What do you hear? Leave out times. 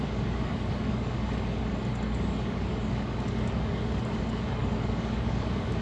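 Cooling fans and liquid-cooler pump of a running gaming PC, heard from inside the open case: a steady rush of air with a constant low hum.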